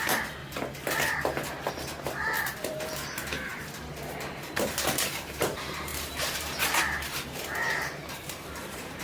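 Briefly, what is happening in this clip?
Hands pressing and patting a ball of dough flat into a metal baking tray, giving irregular taps and knocks.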